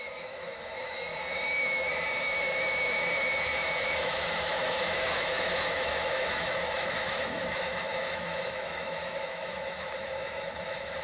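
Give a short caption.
Snowmobile engine running along the trail, heard from on board the sled.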